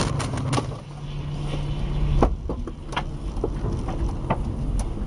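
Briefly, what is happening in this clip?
Road and engine noise heard inside a moving car.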